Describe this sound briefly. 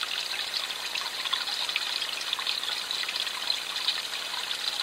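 Shallow stream trickling over stones: a steady bubbling with many small splashes.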